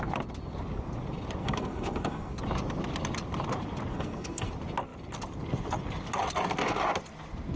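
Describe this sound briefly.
Wind buffeting the microphone and water running along the hull of a small sailboat as it comes about, with several bursts of rustling sail and sheet noise and scattered clicks from the rigging and winch.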